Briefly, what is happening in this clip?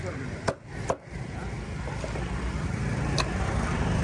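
Four sharp knocks.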